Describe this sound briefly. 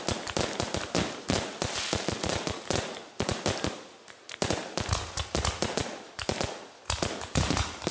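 Amateur fireworks display: aerial shells and cakes bursting in a dense, rapid string of crackling pops and bangs.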